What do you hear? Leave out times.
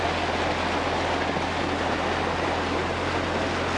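Vehicle driving along, heard from inside the cabin: steady engine and road noise with a constant low hum.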